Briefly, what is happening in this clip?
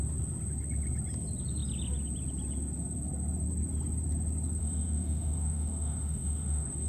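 Outdoor ambience with a steady low hum and a thin, steady high-pitched whine.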